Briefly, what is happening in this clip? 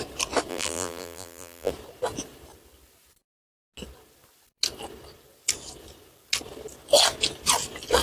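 Close-miked chewing and wet mouth sounds of someone eating rice, sambal fish and stink beans (petai) by hand: irregular bursts of clicks and smacks.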